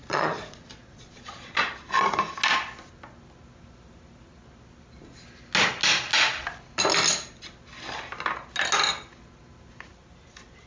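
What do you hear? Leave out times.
Wooden mallet striking a bench chisel to chop out the waste between dovetail tails in a wooden drawer side. It comes in four bursts of four or five quick blows, with softer knocks between.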